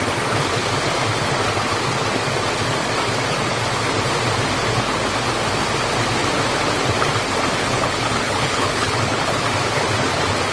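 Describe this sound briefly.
Steady, even rushing of water with no breaks or single drips standing out.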